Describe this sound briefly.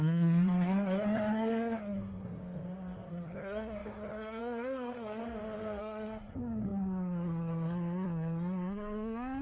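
Rally car engines accelerating hard, one car after another, with the revs climbing and dropping again and again through gear changes.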